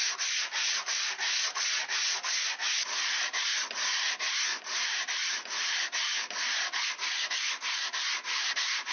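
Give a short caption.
Abrasive paper in a hand sanding block rubbed back and forth over a steel billhook blade in rapid, even strokes, taking off rust.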